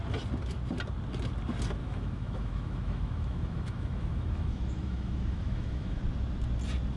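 Scattered light clicks and rustles of cables and plastic being handled under a car dashboard, over a steady low rumble.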